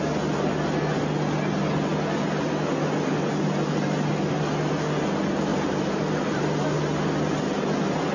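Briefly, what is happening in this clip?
Steady engine-like drone under a loud, even rushing hiss, unchanging throughout.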